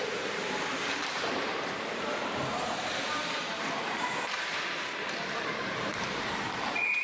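Indoor ice hockey rink during play: an even wash of game noise with voices calling out and a few sharp knocks of sticks and puck. About six and a half seconds in, a referee's whistle sounds one long steady blast, stopping play.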